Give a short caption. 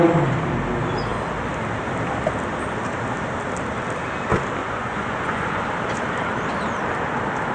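A motor vehicle accelerating.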